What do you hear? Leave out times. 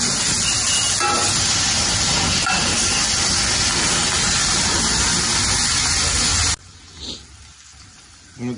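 Bacon sizzling in a cast-iron skillet over charcoal, the hiss growing louder as the pan heats and the fat renders. Metal tongs click and scrape against the pan as the pieces are stirred.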